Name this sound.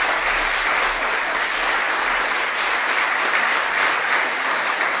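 applause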